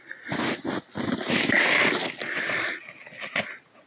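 Crunching and scuffing in snow in a few short rough bursts as a dog roots and bites at its plastic Frisbee buried in the snow, with a sharp click near the end.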